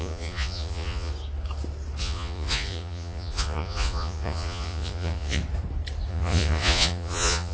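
Close-miked chewing and biting as a man eats charred eel pieces: irregular wet mouth clicks and small crunches over a steady low hum.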